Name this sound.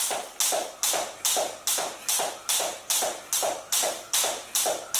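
jump rope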